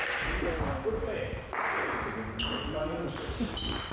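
Table tennis balls clicking and pinging in a sports hall, with a sharp knock a little under two seconds in, over murmured talk from people in the hall.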